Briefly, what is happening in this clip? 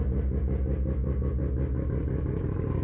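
Mazda RX-7 FC3S's bridgeported 13B twin-rotor turbo rotary engine running at idle, its exhaust sounding as a loud, rapid, steady pulsing.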